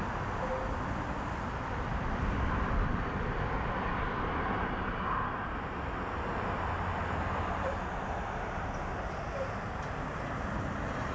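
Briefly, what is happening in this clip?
Jet engines of a Boeing 777-200ER airliner rolling out on a wet runway after landing: a steady rumble and hiss.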